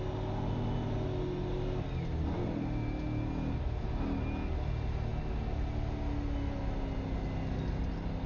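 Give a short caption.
Nissan S13 drift car's engine heard from inside the cabin, revving up and down repeatedly as the car accelerates and shifts.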